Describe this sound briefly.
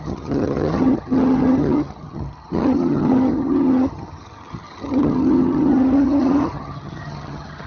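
Enduro dirt bike engine revving up and falling back again and again as the throttle is opened and closed over rough, muddy trail.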